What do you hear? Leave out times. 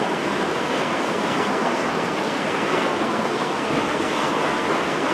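Steady rushing of a fast mountain river running high with runoff, water churning over rocks in riffles.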